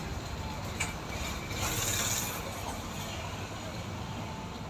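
Home theatre subwoofer giving a few faint 'chik chik' clicks over a steady hiss, with a brighter burst of hiss about one and a half seconds in. This is the symptom of the unit's fault, which the repairer traces to a blown fuse-type component (F1) on the power supply board.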